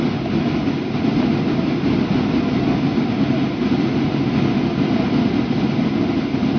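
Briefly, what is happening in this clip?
Boeing 737-800 cabin noise heard at a window seat: the CFM56 turbofan engines and airflow make a steady, even rush during the descent for landing.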